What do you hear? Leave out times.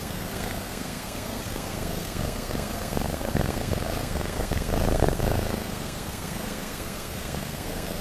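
Kitten purring steadily, a fine rapid pulsing.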